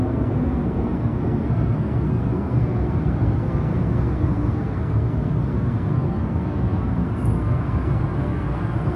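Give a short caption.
MTR Island Line M-Train subway train rumbling steadily alongside the platform.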